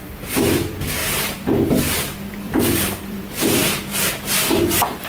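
A wide flat paintbrush scrubbing textured primer onto a wall in crossed strokes: a series of faint, dry swishes, roughly one a second, some coming in quick pairs.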